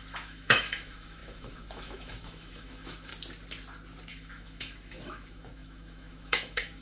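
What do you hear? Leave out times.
Eggs being cracked open by hand over a plastic mixing bowl: scattered sharp shell cracks and taps.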